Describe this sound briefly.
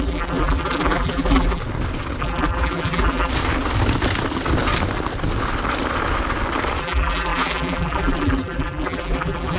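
Wind buffeting an action camera's microphone as a mountain bike rides fast down a rocky singletrack. The bike rattles and the tyres knock over stones in a steady stream of small clicks and knocks.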